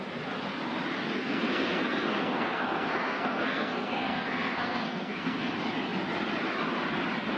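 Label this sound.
steam train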